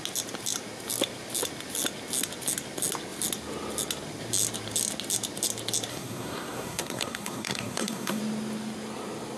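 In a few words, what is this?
watch winding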